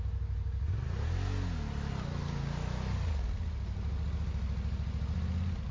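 Off-road vehicle engine running at a low idle, revved up and back down once about a second in, then blipped again briefly about two and a half seconds in.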